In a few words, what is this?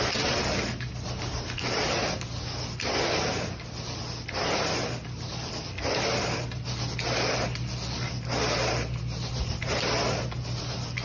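carpet cleaning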